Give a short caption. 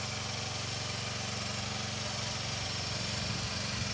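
Mini excavator's small engine running steadily at an even speed.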